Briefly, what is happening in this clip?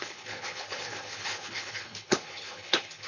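Hands working bread dough out of an aluminium basin and shaping it into balls on a floured cloth: soft pats and scrapes of dough with irregular clinks and knocks of metal dishes.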